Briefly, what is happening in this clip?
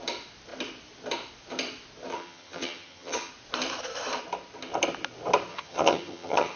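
Wooden gear pendulum clock ticking.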